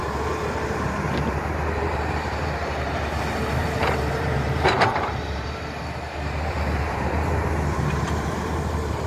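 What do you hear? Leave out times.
SANY SY210C-9 crawler excavator's diesel engine running steadily under working load, its tone shifting as the hydraulics drive the boom and bucket.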